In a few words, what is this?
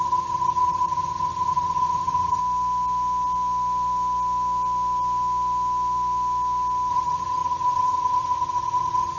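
test tone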